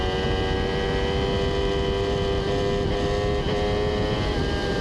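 Yamaha YZF-R6's inline-four engine running at high revs through an aftermarket MGP Growler exhaust, a steady high note with a few brief dips, over heavy wind rush.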